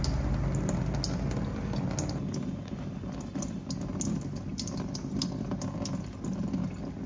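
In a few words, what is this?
faucet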